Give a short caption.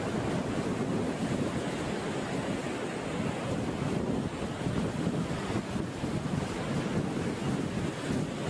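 Sea surf: waves breaking in a steady rush of noise that swells and eases slightly.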